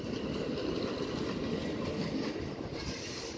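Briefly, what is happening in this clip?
Old-type Indian Railways EMU suburban train running past close by, its wheels clattering over the rail joints with a steady rumble.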